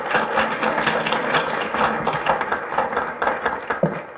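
Audience applauding: dense, steady clapping that thins out near the end.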